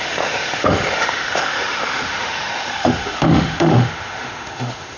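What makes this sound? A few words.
power saw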